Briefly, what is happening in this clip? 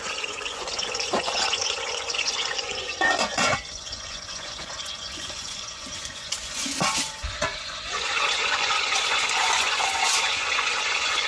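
Whole chicken frying in a pot of hot cooking oil over a wood fire.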